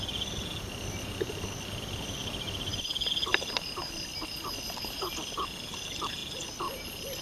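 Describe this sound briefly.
Night insects chirping in a steady, evenly repeating pattern.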